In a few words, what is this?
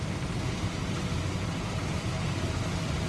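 combine harvester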